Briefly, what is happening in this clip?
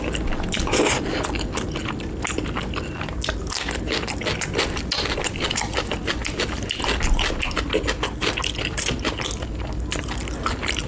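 A person eating close to the microphone: steady chewing and biting, with many irregular crunchy, smacking clicks.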